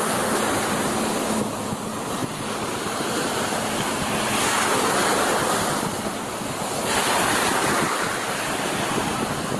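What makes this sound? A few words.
waves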